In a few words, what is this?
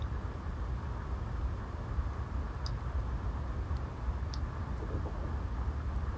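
room tone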